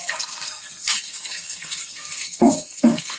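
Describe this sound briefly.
Wet rice sloshing in water as it is stirred with a wooden spatula in an aluminium pot.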